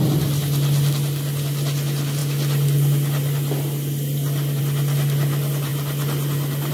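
Hot oil in a kadai sizzling faintly after the deep-fried cutlets are lifted out to drain, over a steady low hum.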